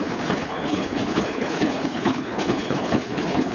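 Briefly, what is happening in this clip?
Parade percussion: drums played in a fast, loud, unbroken rattle.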